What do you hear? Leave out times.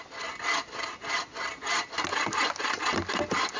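Bow saw cutting through a log with quick, even back-and-forth strokes.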